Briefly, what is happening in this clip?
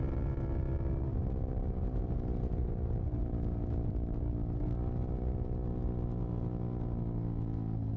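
Yamaha R15 V3's 155 cc single-cylinder engine running through a LeoVince GP Corsa carbon short exhaust while riding at speed. The engine note holds steady.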